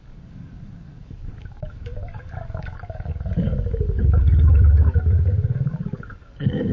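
Underwater water noise around a diver's camera as he moves: a low rumble with bubbling that swells to its loudest around the middle and fades, then a short burst of bubbling near the end.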